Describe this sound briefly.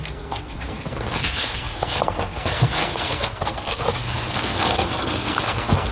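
Polyester fabric cover rustling and crinkling as it is handled and smoothed down, with faint rasps and small clicks as its hook-and-loop strips are pressed and lined up.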